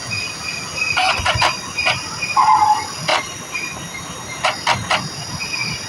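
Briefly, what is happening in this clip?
A handful of faint, sharp clicks, some in quick pairs like double-clicks, from the laptop's pointer being clicked on files.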